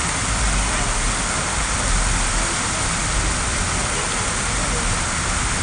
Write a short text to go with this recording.
Recorded with Zoom H4N at the Crown Fountain. It was 78 °F. There were around 20 tourists and visitors at the plaza. Young couples were taking selfies; around 5-6 children were playing in the fountain.